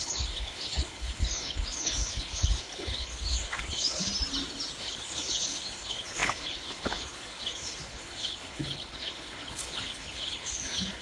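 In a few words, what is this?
footsteps and birds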